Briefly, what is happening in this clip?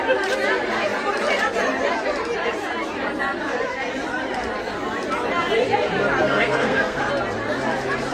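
Crowd chatter: many people talking at once in a room, a steady babble of overlapping conversations with no single voice standing out.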